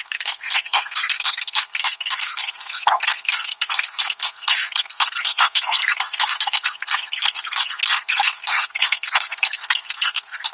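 Fast, irregular crackling and clicking of wet metallic epoxy being worked with a roller and spiked shoes, the tacky coating sticking and releasing over and over.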